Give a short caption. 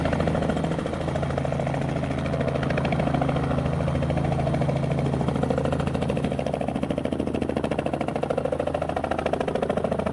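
Light two-bladed helicopter's engine and rotor running steadily as it comes in, hovers and sets down on the pad.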